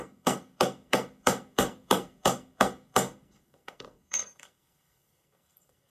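A small hammer striking a metal eyelet-setting tool ten times in quick succession, about three blows a second, to set a metal eyelet through layered fabric on a wooden tabletop. A few lighter knocks and clinks follow.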